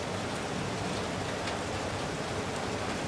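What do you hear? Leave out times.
Moderate rain falling steadily, an even, unbroken patter of drops.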